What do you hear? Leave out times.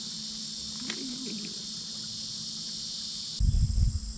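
Insects buzzing steadily in a high chorus.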